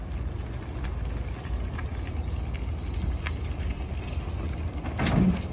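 Low, steady rumble of a pickup truck idling as it reverses a boat trailer down a launch ramp, with a brief louder rush about five seconds in.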